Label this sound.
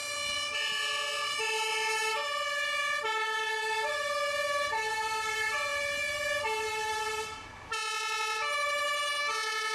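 siren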